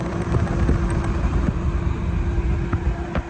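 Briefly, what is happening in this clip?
Steady low rumble of a moving vehicle, road and engine noise, with a faint steady hum under it.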